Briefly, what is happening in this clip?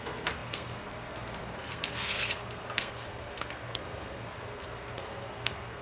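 Plastic packing straps clicking and rustling as they are threaded through a woven strap base by hand.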